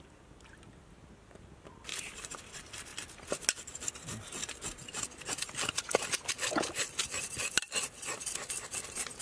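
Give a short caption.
Knife scraping the scales off a whole Boesemania fish on a wooden chopping block.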